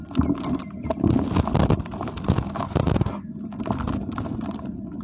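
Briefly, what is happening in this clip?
Hands crushing and crumbling dry dirt clumps over a plastic bucket.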